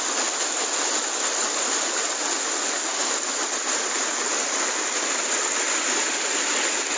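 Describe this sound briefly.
A mountain stream rushing and splashing over boulders in small cascades, a steady loud rush of water.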